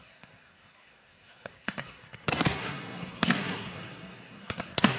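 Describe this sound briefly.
Aerial firework shells bursting one after another.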